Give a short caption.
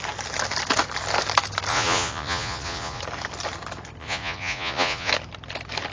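Plastic packaging of seasoned laver (gim) crinkling as it is handled.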